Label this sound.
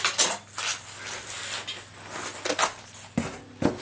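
furnace handling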